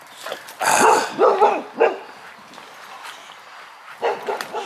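Dog barking: a quick series of barks between one and two seconds in, then a shorter burst about four seconds in.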